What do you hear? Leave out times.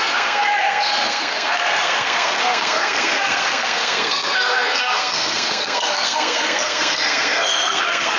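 Basketball being dribbled on a hardwood gym floor amid the voices of players and spectators in a large hall. The sound changes suddenly a few times where the footage jumps between plays.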